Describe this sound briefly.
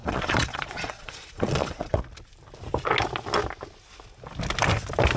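Gloved hands pulling loose stones, gravel and dry leaves out of a rocky crevice.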